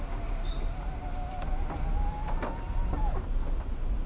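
Car cabin noise: a low engine and road rumble as the car starts to pull away, with a faint thin whine that rises slightly in pitch and cuts off with a couple of clicks a little after three seconds in.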